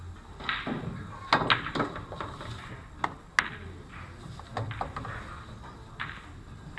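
A pool shot: the cue tip strikes the cue ball, followed at once by a sharp clack of ball on ball, with two more ball clicks about a second and a half later.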